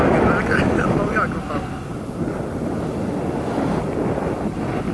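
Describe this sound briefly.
Wind rushing over the microphone of a camera in paragliding flight, rising and falling in long waves, with a few short steady tones over it.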